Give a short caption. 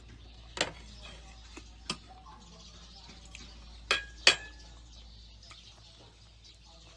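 Metal fork and spoon clinking against ceramic plates and a bowl while eating: about seven sharp clinks spread apart.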